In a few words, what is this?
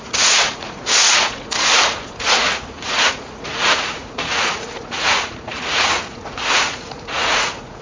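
broom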